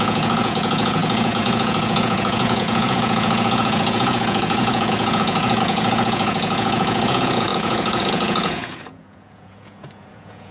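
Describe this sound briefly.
A 10cc single-cylinder, water-cooled flathead petrol model engine (Edgar Westbury's Whippet design) running steadily.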